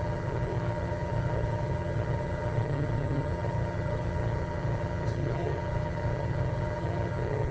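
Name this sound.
electrical hum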